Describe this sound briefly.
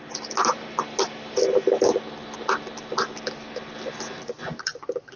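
A camera's retail box being opened and its packaging handled by hand: irregular clicks, taps and scrapes.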